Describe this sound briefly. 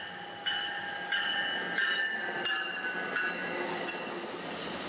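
MARC commuter train's bilevel coaches passing on a curve, their wheels squealing.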